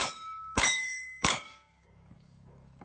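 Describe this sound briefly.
Seven pistol shots: three in quick succession.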